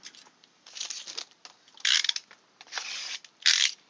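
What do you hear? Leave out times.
Trading-card packaging being torn open and handled: the wrapper and foil packs of a fresh card box tearing and crinkling in irregular bursts, on and off.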